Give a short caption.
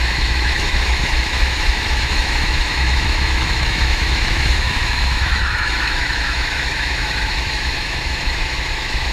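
Kart engine running flat out, its note rising and falling with the throttle through the laps, with a strong low rumble from the air rushing past the kart-mounted camera.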